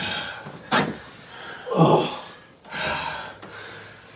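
A man groaning and breathing hard, with a sharp thud about a second in.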